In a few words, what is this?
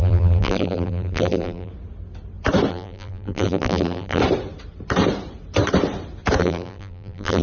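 gunfire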